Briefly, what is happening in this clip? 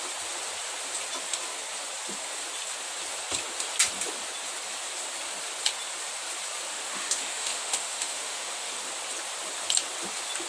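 Steady, even hiss, with a few light clicks and taps scattered through it.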